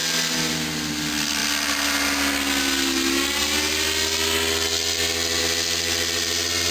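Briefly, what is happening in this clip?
Paramotor engine and propeller droning as the powered paraglider flies close by, its pitch sliding down and up as it passes and turns.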